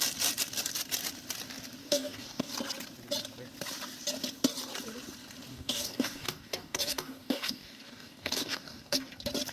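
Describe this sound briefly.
Metal ladle stirring mushrooms and masala in a large aluminium cooking pot, with irregular scrapes and clinks of the ladle against the pot's sides.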